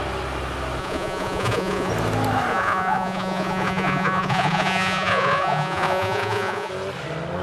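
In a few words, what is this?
drift car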